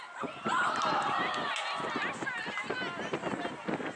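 Players and spectators calling out across a soccer field, with one loud shout about a second in.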